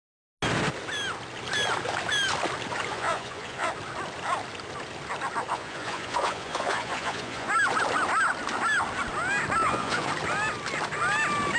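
A flock of gulls calling: many short, arched cries, repeated and overlapping. They start about half a second in, grow busiest midway and stop shortly before the end.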